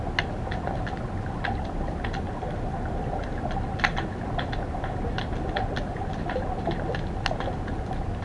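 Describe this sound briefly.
Underwater sound at a baited crab net on the seabed: faint, irregular clicks and crackles scattered through a steady faint hum.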